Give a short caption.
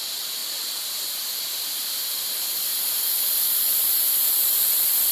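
Rainforest insect chorus: a steady, high-pitched shrill drone of many insects.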